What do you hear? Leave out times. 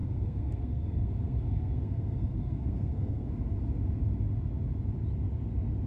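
Steady low rumble inside the cabin of a Boeing 737 airliner on its descent to land: jet engine and airflow noise heard from a window seat beside the engine, with a faint whine drifting in pitch now and then.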